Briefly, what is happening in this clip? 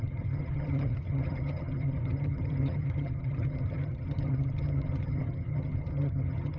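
Steady low rumble and hum of a bicycle rolling over wet pavement, picked up through the seat post by a GoPro Hero 2 mounted there: muffled tyre and road vibration rather than distinct sounds.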